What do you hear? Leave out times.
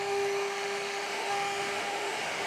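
CNC router spindle running at a steady high whine while its carving bit cuts a relief into wood, with a continuous hiss of cutting over the tone.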